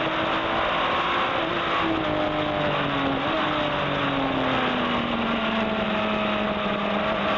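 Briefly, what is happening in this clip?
Onboard sound of a touring race car's engine at racing speed, its pitch repeatedly climbing and falling as the car accelerates and slows through the corners, over a steady rush of noise.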